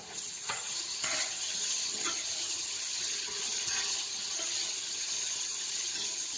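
Sliced onions and green chillies sizzling in hot oil in an open pressure cooker while a spatula stirs and scrapes them. There are a couple of sharp knocks of the spatula against the pot, about half a second in and again near the middle.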